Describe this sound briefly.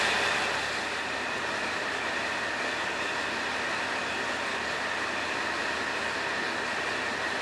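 KiHa 47 diesel railcar standing at the platform with its diesel engine idling: a steady low throb under a continuous mechanical hum.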